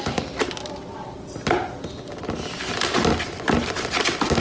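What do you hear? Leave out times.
Baby African grey parrot pecking at a metal bowl of seed mix and scrabbling on newspaper in a plastic tub. It makes irregular clicks and rustles.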